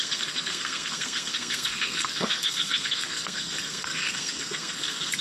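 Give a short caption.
Night chorus of tropical forest insects such as crickets: a steady high, rapidly pulsing trill.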